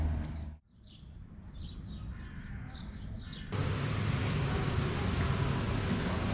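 BMW X5 cabin noise, the steady low rumble of the car driving, cut off about half a second in. A few short bird chirps follow against quiet. About three seconds in, a steady rushing noise starts abruptly.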